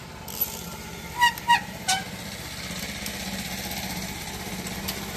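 An engine running steadily with a low, even drone. About a second in come three short, loud, high squeaks, the last one sliding down in pitch.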